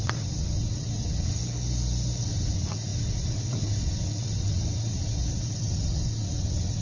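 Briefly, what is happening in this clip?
Eastern diamondback rattlesnake rattling: a steady, high buzz of the tail's keratin segments that keeps on without a break, over a low hum.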